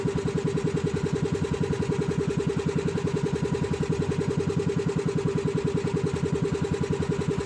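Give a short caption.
Outrigger fishing boat's (bangka's) engine running steadily at trolling speed, with a fast, even beat.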